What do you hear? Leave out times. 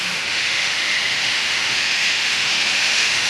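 Battery-powered TOMY Trackmaster toy trains running around plastic track: a steady whir of small geared motors and wheels rolling on the track.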